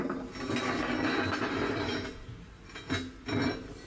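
Steel weld test pieces being handled and set down: light metal clinks, a stretch of scraping handling noise, then two sharper knocks about three seconds in.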